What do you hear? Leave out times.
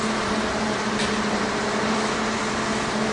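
Large Tadano mobile crane running at work.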